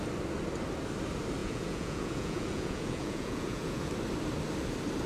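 Steady rushing of a river running high, with no breaks or separate events.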